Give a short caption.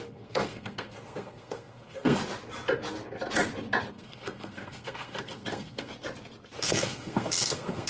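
Hand ratchet wrench clicking in quick runs as bolts are tightened, with scattered clinks of metal tools.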